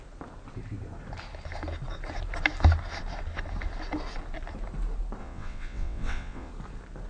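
Footsteps and scuffing as people walk down a hard corridor floor scattered with debris, with irregular small clicks and one louder knock about two and a half seconds in.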